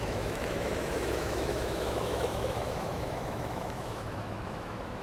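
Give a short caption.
Wind buffeting the microphone, heading straight into it.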